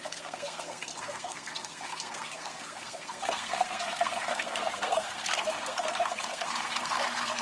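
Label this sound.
trickling water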